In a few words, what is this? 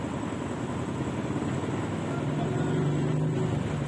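air hose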